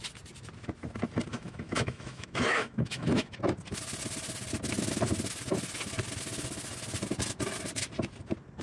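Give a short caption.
Hand rubbing on the wooden dresser drawers: scuff sanding with a fine sanding sponge and wiping down with a rag to clear contaminants before gel stain, a soft rubbing.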